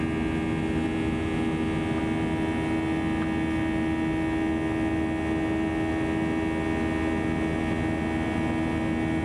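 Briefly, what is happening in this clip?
CFM56-7B turbofan engines of a Boeing 737-800 heard from inside the cabin beside the wing: a steady drone made of several held tones, the strongest low-pitched, over an even rumble.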